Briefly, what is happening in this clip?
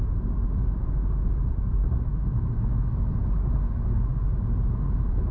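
Steady road noise inside a car at freeway speed: a low rumble of tyres and engine with a few faint clicks.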